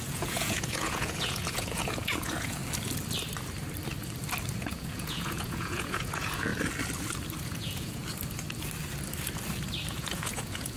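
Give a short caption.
Wet squelching with many small sticky clicks and smacks as hands pull a mass of roe out of a large fish's opened belly.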